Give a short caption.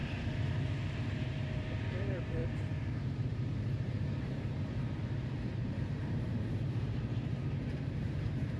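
CSX freight train passing at close range.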